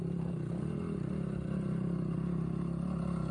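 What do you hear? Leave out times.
Motorcycle engine running steadily.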